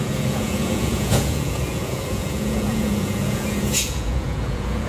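Heavy diesel trucks labouring around a steep hairpin bend: a steady low engine rumble with a held engine tone. Two short sharp noises cut through, about one and a half seconds in and again about four seconds in.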